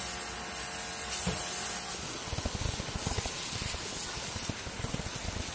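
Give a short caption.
Water jet from a hose-fed spray gun hissing steadily into an air conditioner indoor unit's drain hole, flushing out a drain clogged with dead mosquitoes and slime.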